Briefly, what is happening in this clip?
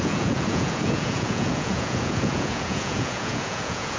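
Steady, loud rushing noise like heavy rain, even throughout, with no clear single source.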